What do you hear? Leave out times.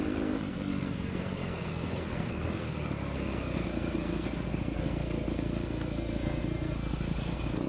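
250cc four-stroke single-cylinder motocross bike ridden hard on track: the engine revs up and falls off again and again.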